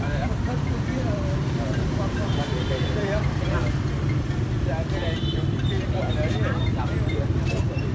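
Several people talking in the background over a steady low rumble. No one voice stands out.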